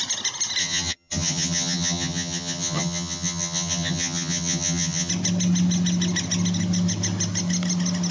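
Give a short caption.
Great spotted woodpecker nestlings begging from inside the nest hole.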